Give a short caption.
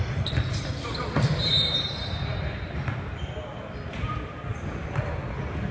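Basketball bouncing on a hardwood gym floor during a pickup game, with sneakers squeaking and players calling out, all echoing in a large hall.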